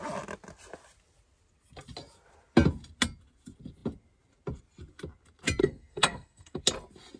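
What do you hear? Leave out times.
Two clicks.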